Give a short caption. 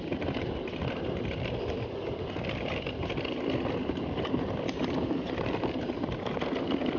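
Guerrilla Gravity MegaTrail mountain bike coasting fast down a dirt singletrack: tyres rolling over dirt and roots with a continual clatter of short knocks and rattles from the bike.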